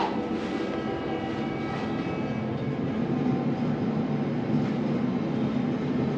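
High-speed passenger elevator descending: a steady rushing rumble in the car, with steady tones running over it.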